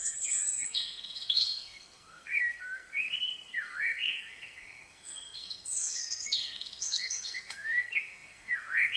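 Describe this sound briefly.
Songbirds singing.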